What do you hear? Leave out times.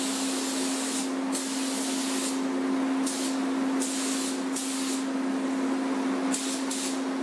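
Paint spray gun hissing as it sprays metal trim molding, the high hiss swelling and easing several times as the trigger is worked, over a steady low hum.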